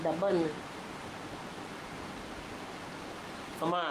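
Steady, even background hiss with no pitch or rhythm, between a brief bit of speech at the start and another word just at the end.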